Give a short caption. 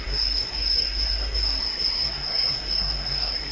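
A cricket chirping steadily.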